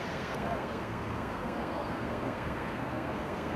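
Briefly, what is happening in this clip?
Steady outdoor city background noise: a low, even rumble of distant traffic.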